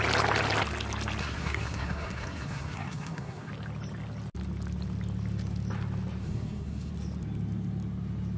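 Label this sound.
boiling curry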